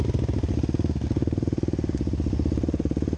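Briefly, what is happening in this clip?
2011 Husqvarna TE 449 dirt bike's single-cylinder engine running steadily as the bike is ridden along at an even pace, with a couple of brief knocks.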